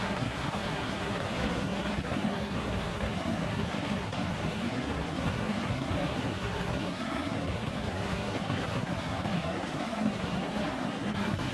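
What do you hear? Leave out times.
Steady roar of rushing air and engine noise aboard a KC-130J tanker in flight, unchanging throughout with no separate knocks or tones standing out.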